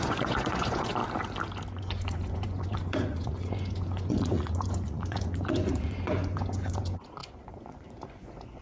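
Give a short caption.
Fish-head moong dal boiling hard in a large aluminium pot, a dense bubbling and popping.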